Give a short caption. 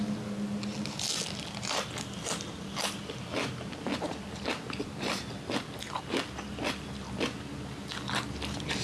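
Close-miked eating: a person biting and chewing spicy Thai squid salad wrapped in crisp lettuce and raw vegetables, with irregular crunches and wet chewing sounds.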